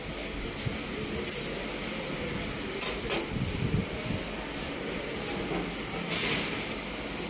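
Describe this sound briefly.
Sheet-metal parts clinking and knocking as galvanized steel angle pieces are handled, with short hisses of compressed air from a pneumatic stud press.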